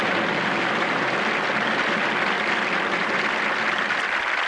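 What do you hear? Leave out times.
A steady rumbling noise.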